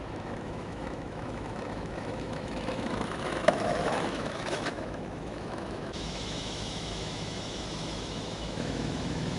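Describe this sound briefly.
Skateboard wheels rolling on city pavement over steady street-traffic noise, with a few sharp clacks of the board hitting the ground. The background changes abruptly a few times.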